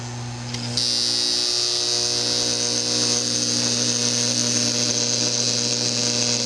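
Homemade AC electromagnet coil fed through a Variac transformer, humming with mains current; about half a second in, a louder high-pitched buzz joins and holds steady.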